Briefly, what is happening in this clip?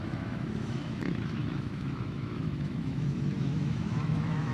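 Off-road motorcycle engines running together, revved up and down again and again.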